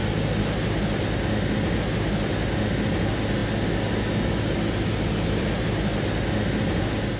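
Steady cabin noise of a Boeing 737-300 with its CFM56-3 jet engines running, a low hum under an even rush of air, heard from inside the cabin. It fades out near the end.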